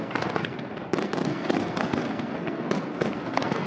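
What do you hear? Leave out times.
Aerial fireworks display: a continuous barrage of shell bursts and dense crackling stars.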